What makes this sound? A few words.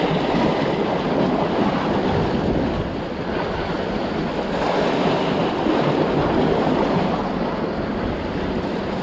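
ocean waves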